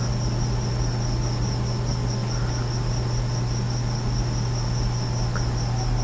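Steady background noise with no speech: a high, rapidly pulsing trill over a strong low hum.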